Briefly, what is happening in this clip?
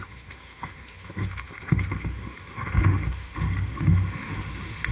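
Whitewater rapids rushing around an open canoe as it runs through, with irregular low thumps and splashes against the boat.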